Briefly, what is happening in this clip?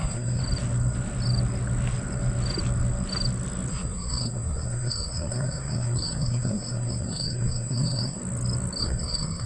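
Crickets chirping.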